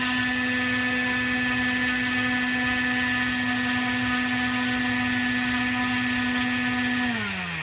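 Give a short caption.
DJI 2212 920KV brushless outboard motor driving a propeller in a thrust test.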